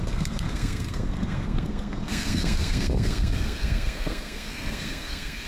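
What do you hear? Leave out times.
Mountain bike ridden along an overgrown dirt singletrack: the tyres roll with a low rumble and tall grass swishes against the bike. A few knocks come from the bike over bumps.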